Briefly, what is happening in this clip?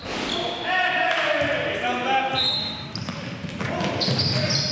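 Live basketball game sound in a large gym: players' voices, with a basketball bouncing on the hardwood floor, in a hall echo. The sound changes abruptly at several edit cuts.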